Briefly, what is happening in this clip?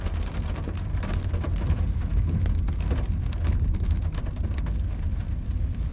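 Inside a car driving through heavy rain: a steady low rumble of engine and tyre noise, with rain hitting the roof and windshield as an even hiss and scattered sharp ticks.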